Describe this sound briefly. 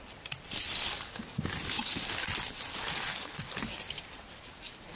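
A small bristle brush scratching dirt off freshly picked chanterelle mushrooms, mixed with rustling and snapping of dry grass, moss and twigs as the gloved hand pulls mushrooms from the ground. The scratching and rustling come in irregular bursts with short lulls.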